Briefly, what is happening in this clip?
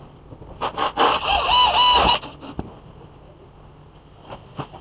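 A handful of sharp clicks.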